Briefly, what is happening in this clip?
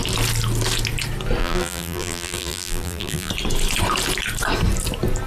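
Bare fingers mixing basmati rice with oily fish curry gravy on a plate: irregular wet squishing and sticky clicking.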